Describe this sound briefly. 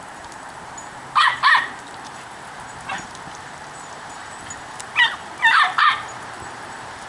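Puppy barking in short, high-pitched yips, mostly in quick pairs.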